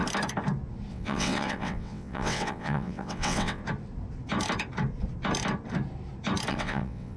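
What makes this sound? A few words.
ratchet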